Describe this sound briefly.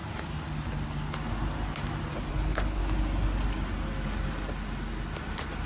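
Hands handling a crocheted cord bag and its fabric lining.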